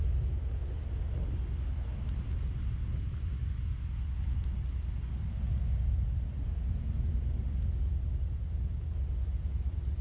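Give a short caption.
Strong wind buffeting the microphone, a steady low rumble. Under it a pickup truck's engine runs as the truck backs into place.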